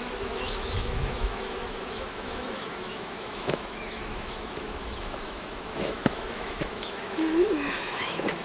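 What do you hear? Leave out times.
Honey bees buzzing around an open hive and a bee-covered frame: a steady low hum.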